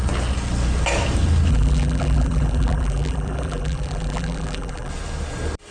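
Flat steel spatula stirring and scraping thick grated bottle-gourd halwa in a steel kadhai, with a light sizzle over a steady low hum. This is the final sauté, with the milk and sugar syrup almost fully cooked off. There is one sharp tap about half a second in, and the sound cuts off briefly near the end.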